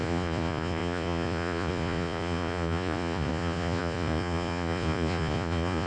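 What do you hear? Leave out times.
Square pot of kimchi and pork back ribs boiling under its see-through lid: a steady bubbling hiss.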